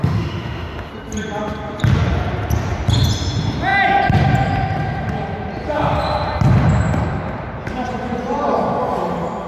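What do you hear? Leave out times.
Indoor five-a-side football in a sports hall: repeated sharp ball kicks and bounces off the hard court floor, short high squeaks of shoes on the court, and players calling out.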